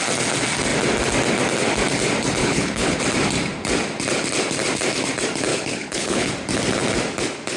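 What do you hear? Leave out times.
Consumer firework cake boxes firing: a dense, continuous barrage of crackling shots.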